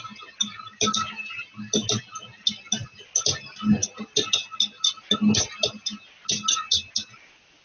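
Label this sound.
computer keyboard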